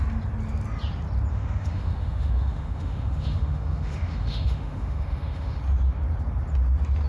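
Low rumble of wind on the microphone, swelling near the end, with a few faint, short bird calls scattered through.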